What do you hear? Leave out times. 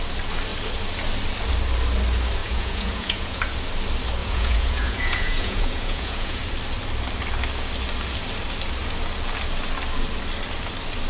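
Batter-coated cauliflower florets frying in hot sunflower oil on a medium flame, giving a steady crackling sizzle. A few sharper clicks and knocks come as a spatula turns the pieces in the pan.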